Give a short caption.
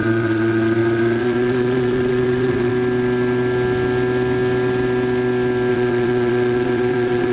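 Electric motor and propeller of a radio-controlled flying wing, heard from the camera on the plane, running at steady cruise throttle with a pitched whine.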